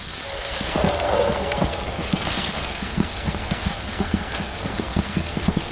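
Antelope backstrap steaks sizzling on a hot grill, a steady hiss broken by many small crackles and pops of spitting fat.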